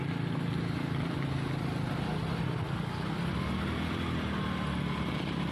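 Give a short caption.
Street traffic: motorcycle and car engines running with a steady low hum, with voices in the background.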